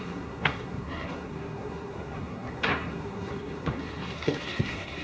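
Small metal parts of a Shimano Ultegra 14000 spinning reel clicking and scraping as they are handled and fitted together by hand: a few sharp clicks and one short scrape, over a steady low hum.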